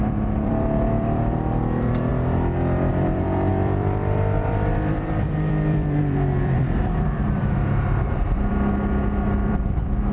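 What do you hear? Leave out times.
Porsche 718 Cayman GT4's 4.0-litre flat-six heard from inside the cabin on track, its note rising under acceleration and falling off under braking several times, over steady road and tyre noise.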